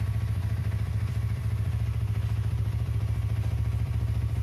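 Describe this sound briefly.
Yamaha R25's 250 cc parallel-twin engine, breathing through a long Kazen Magnificent slip-on silencer on the stock catalytic header, idles steadily.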